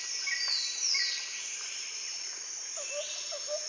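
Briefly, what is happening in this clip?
Nature ambience of several birds calling over a steady high insect-like hiss: repeated short chirps and downward-sweeping whistles.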